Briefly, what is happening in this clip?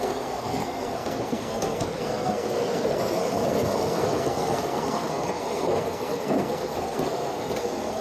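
Electric G-scale Thomas the Tank Engine model locomotive running around a loop of track pulling coaches and freight trucks: a steady whirring rumble of motor and wheels with occasional clicks. It grows louder as the train passes close by.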